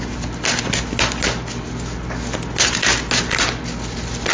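A deck of tarot cards being shuffled by hand: short, irregular snaps and riffles of the cards, the loudest near the end.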